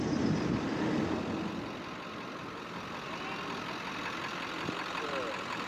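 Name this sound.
pickup truck engine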